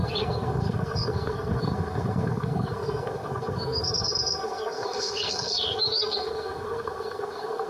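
Outdoor birdsong: a songbird sings a short phrase of high whistles and sliding notes about four to six seconds in, over faint scattered chirps. Underneath is a steady low hum, with a low rumble in the first half.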